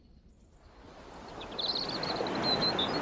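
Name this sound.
ambient noise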